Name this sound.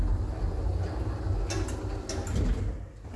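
elevator door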